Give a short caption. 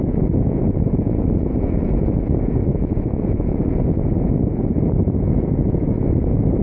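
Loud, steady wind rushing over the microphone of a camera in flight on a paraglider, with a faint, thin, high whistle running under it.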